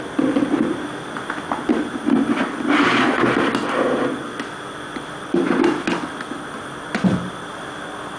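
Handling noise from a plastic waste basket as a lamp cord is pulled through a hole in its base: scattered light plastic knocks and clicks, a rustling scrape about three seconds in, and a duller knock near the end.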